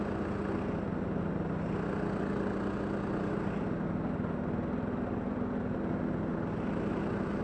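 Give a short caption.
A Husqvarna LTH 174 ride-on lawn tractor's petrol engine and the towed ATV flail mower's own engine running steadily together while mowing grass, a loud even drone with no change in pitch.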